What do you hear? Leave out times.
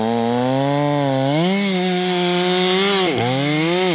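Ported Stihl 461 chainsaw with a 28-inch bar running at high revs, cutting through a tamarack log.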